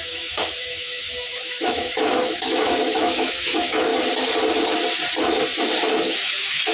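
Chopped onions sizzling in oil in a metal kadai, with a steady hiss. From about one and a half seconds in until near the end, a steel spatula scrapes and stirs against the pan in quick, irregular strokes. There is a single sharp metal tick about half a second in.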